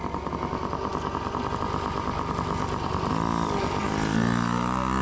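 A child's small dirt bike engine running, its pitch climbing through the second half as it speeds up and comes closer.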